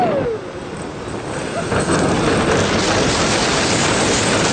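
A rider's yell sliding down in pitch at the start, then wind rushing over the microphone and the roller coaster train rumbling along its steel track as it dives and turns, louder from about two seconds in.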